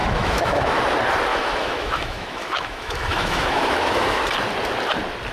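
Small waves washing over a pebble shore, swelling and easing twice, with wind on the microphone. Several sharp short clicks are scattered through it.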